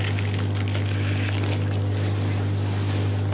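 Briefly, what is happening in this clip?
Light crinkling and small clicks of handling noise close to the microphone.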